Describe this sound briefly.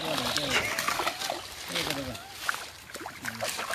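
Pond-farmed fish thrashing and splashing in shallow, muddy water as a seine net is hauled in to the bank, the splashes coming irregularly throughout.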